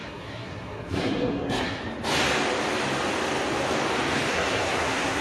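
Sheet-steel cutting machine working, with knocks and clatter at first. About two seconds in, a loud steady hiss starts and then cuts off suddenly near the end.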